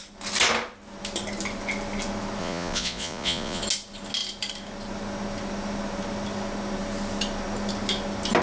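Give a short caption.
A fresh plastic bottle of barbecue sauce being opened: clicks, knocks and clatter as the cap and seal are worked off.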